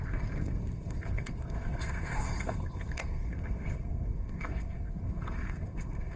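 Steady low rumble of wind on the microphone and water around a small open boat, broken by two sharp clicks about a second and a half apart.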